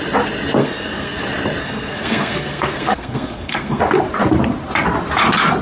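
Goats feeding at a trough and hay rack: scattered irregular knocks and clatters with rustling hay.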